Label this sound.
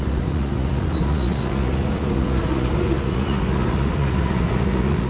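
train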